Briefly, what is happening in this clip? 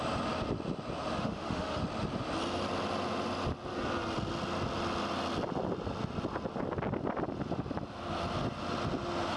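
New Holland Versatile TV140 bi-directional tractor's diesel engine running steadily as the tractor drives slowly. A faint whine comes and goes over the engine noise.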